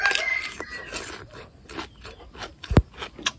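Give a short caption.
Raw cucumber being chewed, a run of many short, crisp crunches through the whole stretch.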